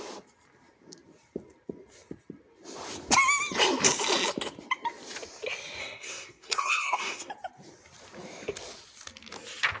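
Pages of a paperback textbook being handled and turned, with a rustle and slide of paper. About three seconds in and again about six and a half seconds in come short, high, wavering cries.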